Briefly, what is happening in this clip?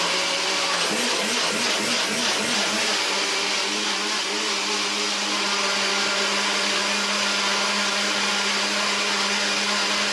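Electric countertop blender running steadily as it blends a smoothie of banana, oats, yogurt, blueberries, spinach and water.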